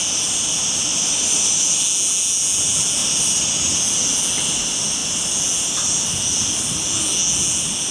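Steady high-pitched chorus of insects chirring, swelling slightly about two seconds in.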